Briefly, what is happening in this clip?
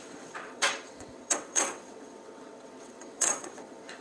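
A lathe tool bit being set into the four-way tool post by hand.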